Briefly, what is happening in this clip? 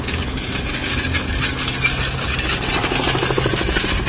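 An engine idling at a steady, even level.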